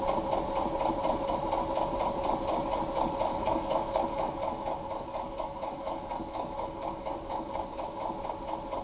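Electric domestic sewing machine running steadily, its needle stitching in a fast, even rhythm as fabric is fed through. It stops near the end.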